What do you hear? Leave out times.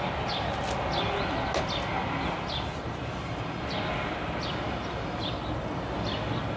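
Small birds chirping: short, high, downward-sliding chirps repeated irregularly over steady low background noise.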